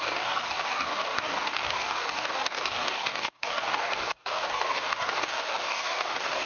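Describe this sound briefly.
Steady whirring rush of a LEGO train's electric motor, gearing and wheels running on plastic track, heard close from a camera riding on the train.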